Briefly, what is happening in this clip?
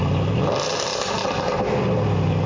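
Range Rover Sport SVR's 5.0-litre supercharged V8 idling through its quad exhaust tips just after being started.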